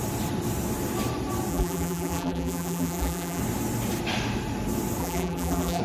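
Steady factory machinery noise: a low hum with a faint steady tone, and a high hiss that cuts in and out several times.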